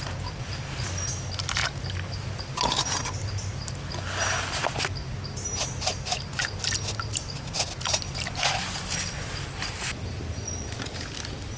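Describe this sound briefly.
High-pitched insect chirps repeating at a steady pitch, with scattered clicks and knocks from cookware and ingredients being handled.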